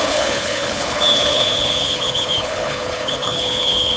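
Brushless electric RC racing boats running at speed on the water, a steady rushing noise with a low hum. A high-pitched whine comes in twice, for about a second each time, the second near the end.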